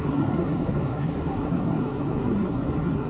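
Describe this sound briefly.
Steady, loud cabin noise of a Boeing 737 jetliner, heard from inside at a window seat: jet engine and airflow noise, deep and even, with no change in pitch or level.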